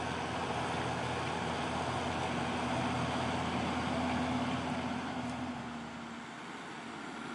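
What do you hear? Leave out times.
John Deere 7530 Premium tractor's six-cylinder diesel engine running steadily under load while ploughing.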